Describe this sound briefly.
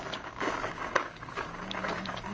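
A loaded wheeled cart rolling and rattling over rough asphalt as it is pushed along, with a steady rumble and scattered clicks and knocks.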